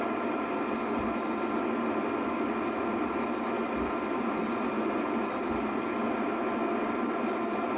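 Induction cooktop's touch controls giving about seven short, high beeps at irregular intervals as its buttons are pressed, over the steady whir of its internal cooling fan.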